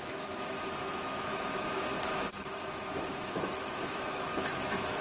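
Small sharp clicks and snaps of ABS support material being clipped with flush cutters and broken off a 3D-printed figurine, two close together about two seconds in. A steady faint hum runs underneath.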